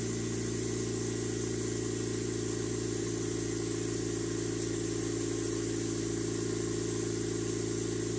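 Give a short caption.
Turbocharged Suzuki Hayabusa engine on a motorcycle dyno winding down after a pull.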